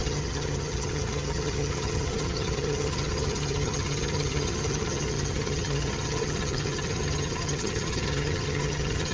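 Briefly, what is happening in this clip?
Diesel engine of an XCMG XR240 rotary drilling rig running steadily, a constant low engine sound, while the rig holds and lowers a reinforcement cage into the bore.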